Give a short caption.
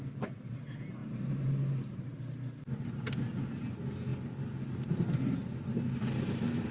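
Nissan Xterra's V6 engine running at low speed on a dirt trail, heard from inside the cab.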